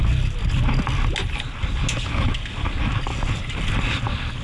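Steady low rumble on an open fishing boat, with scattered sharp knocks and clicks as fishing gear is handled on deck; the loudest knock is about one and a half seconds in.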